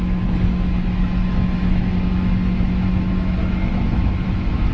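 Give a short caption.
JR 103 series electric train running, heard from inside a motor car: the traction motors and gears whine over the steady rumble of the wheels on the rails, the whine slowly rising in pitch.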